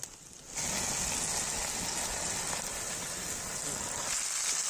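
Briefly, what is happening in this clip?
Chopped tomatoes and onions sizzling in hot oil in a steel kadai over a wood fire.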